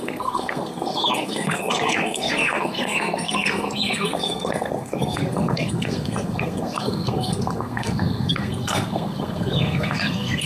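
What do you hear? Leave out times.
Fish curry gravy bubbling at the boil in an aluminium kadai: many soft pops and little bubbling chirps, with a few light knocks from the clay lid or spatula against the pan.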